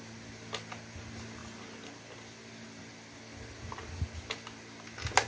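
Scattered clicks and light knocks of a hand handling the plastic control box of a solar lighting kit and its cable plugs, the loudest near the end, over a steady low hum.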